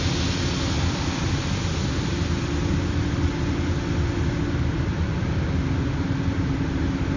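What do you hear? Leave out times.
Automatic car wash equipment heard from inside the vehicle's cabin: a steady rush of water spray over the hum of the wash machinery's motors.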